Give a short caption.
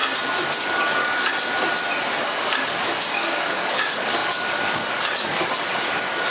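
Multi-track vertical form-fill-seal pouch packaging machine running.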